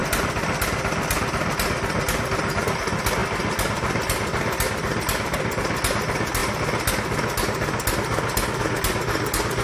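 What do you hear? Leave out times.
1916 International Harvester Mogul CZ 2.5 hp stationary engine running unloaded at about 500 rpm, freshly brought back to life.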